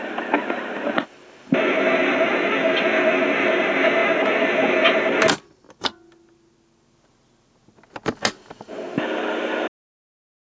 Sound effects > Objects / House appliances
Cassette Tape Player Sounds
Realistic CTR-70 tape recorder/player, recorded pressing various buttons and using various functions through a Shure sm7b going into an audient evo 4. minor compression and EQ was applied.